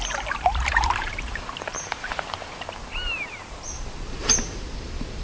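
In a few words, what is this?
water splashing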